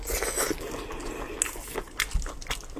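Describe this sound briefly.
Close-miked eating of raw spicy marinated shrimp: many sharp crunches and bites into the shells with wet chewing, broken several times by longer wet sucking sounds.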